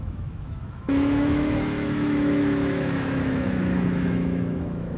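Pickup truck engine running under load as it tows a rider on a snow tube. It comes in suddenly and loud about a second in, its note sliding slowly lower, over a rushing hiss.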